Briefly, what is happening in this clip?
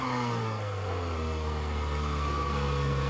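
1956 Wizard Super 5 two-cylinder outboard motor running steadily under way.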